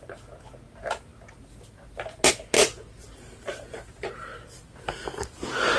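Two sharp clicks about half a second apart, near the middle, among scattered faint ticks and a soft rustle near the end: handling noise.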